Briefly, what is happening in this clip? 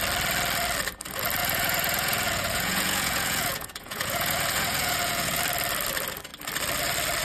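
Long-arm quilting machine stitching free-motion: the motor and needle run steadily with a wavering whine.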